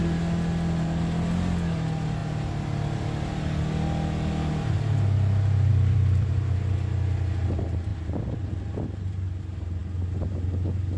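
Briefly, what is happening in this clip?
Polaris General side-by-side's engine running under the rider as it crawls along a rough dirt trail, its pitch rising and falling with the throttle.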